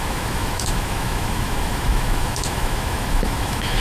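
A few sharp clicks of a computer mouse, spaced a second or two apart, over a faint steady hum.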